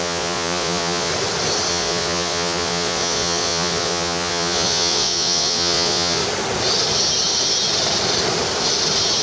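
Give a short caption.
Steady rushing of La Fortuna waterfall through the forest.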